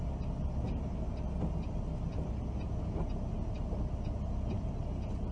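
Semi-truck running down the road, heard inside the cab: a steady low rumble of engine and road noise.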